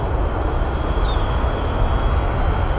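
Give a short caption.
Airbus A330-300's Rolls-Royce Trent 700 engines at takeoff thrust through the takeoff roll and climb-out: a steady, loud deep rumble.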